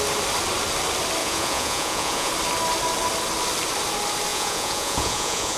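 Distant fireworks display: a steady rushing background noise, with one low thump about five seconds in from a far-off firework burst.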